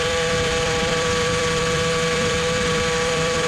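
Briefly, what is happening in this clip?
Tuned 60cc reed-valve two-stroke engine of a Jawa Babetta 207 moped with an aftermarket expansion-chamber exhaust, running at high revs under way.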